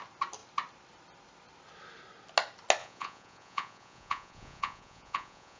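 Amiga 1200 floppy drive reading a program from disk: soft regular ticks about twice a second as the head steps, with a low drive-motor hum from about three and a half seconds in. A mouse button is double-clicked between one and a half and two and a half seconds in, the two loudest clicks.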